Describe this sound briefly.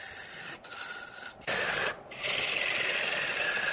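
A long-handled turning tool cutting a large spinning block of pale wood on a lathe: a rasping hiss of shavings coming off.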